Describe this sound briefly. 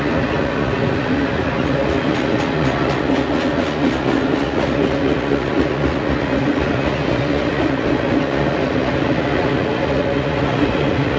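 Container cars of a double-stack intermodal freight train rolling past on a curve: a continuous steady rumble of wheels on rail with a held, steady squealing tone.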